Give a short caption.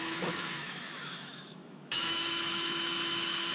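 Sandblasting cabinet blast gun firing compressed air and abrasive in three loud bursts of steady hiss with a faint whine.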